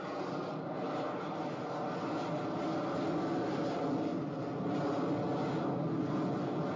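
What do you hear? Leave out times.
The twin Pratt & Whitney F119 turbofan engines of a Lockheed Martin F-22 Raptor in flight make a loud, steady jet rumble.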